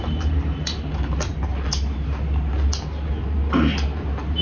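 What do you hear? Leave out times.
Close-up eating sounds from two people eating rice and chicken by hand: irregular wet chewing clicks and lip smacks, with a crunchy bite into a cucumber slice. A steady low rumble runs underneath.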